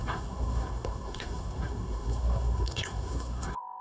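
Close-miked mouth noises: scattered soft clicks and smacks over a low hum. Near the end the sound cuts to a steady 1 kHz test-pattern beep, about half a second long.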